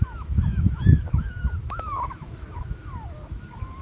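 Teddy bear puppy whimpering: a run of short high whines, several a second, that thins out after about three seconds.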